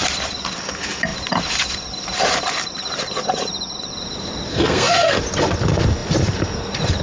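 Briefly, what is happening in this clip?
Wooden boards and small objects being handled and set down on a wooden table: scattered light knocks and clicks.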